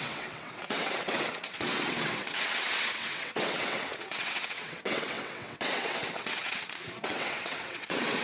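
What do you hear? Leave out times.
Aerial fireworks going off in rapid succession: a dense run of sharp bangs and crackles.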